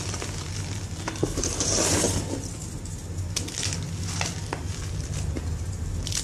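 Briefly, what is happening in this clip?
Reformed gym chalk crumbling and crunching in the fingers while loose chalk powder rustles under the hands.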